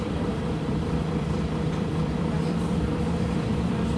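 City bus running, heard from inside the passenger cabin: a steady low drone with an even hum.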